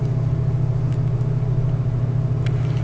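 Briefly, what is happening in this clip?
Steady low background hum with a faint higher tone above it, broken by a few faint clicks.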